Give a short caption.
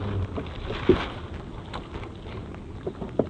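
Wet fishing net being hauled over a boat's side, rustling and dragging, with a few sharp knocks.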